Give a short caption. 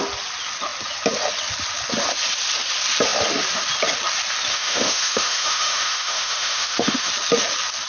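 Pork and taro frying in a black wok over a wood fire, sizzling steadily while being stirred.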